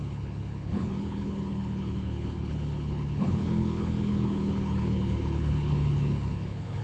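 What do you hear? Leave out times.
KTM 1290 Super Duke GT's V-twin, fitted with a stage 3 intake kit and a de-cat pipe, running steadily at low revs on a chassis dyno.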